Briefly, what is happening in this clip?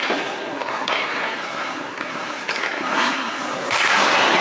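Hockey goalie's skates and pads scraping on rink ice.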